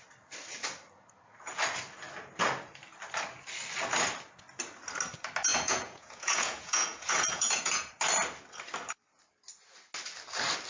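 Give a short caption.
Hammer blows against the frame of a balcony door being fitted: irregular strikes.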